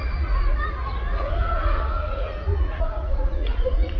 hosingen, school yard
At a school yard at the end of the first morning intermission. Groups of school kids running around and finally gather at the school entrance.
Hosingen, Schulhof
Auf einem Schulhof am Ende der ersten Großen Pause. Gruppen von Schulkindern rennen umher und versammeln sich schließlich am Schuleingang.
Hosingen, cour de l'école
Dans la cour de l’école à la fin de la première récréation de la matinée. Un groupe d’écoliers court dans toutes les directions avant de se rassembler à l’entrée de l’école
Project - Klangraum Our - topographic field recordings, sound objects and social ambiences
Hosingen, Luxembourg, 11 July 2011, 12:40